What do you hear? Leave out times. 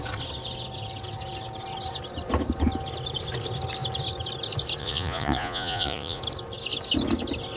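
Many newly hatched chicks of upgraded native chickens peeping constantly in a dense high chorus, with a few knocks as they are handled in the wooden hatcher tray.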